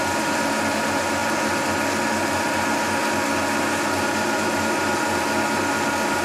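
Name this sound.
milling machine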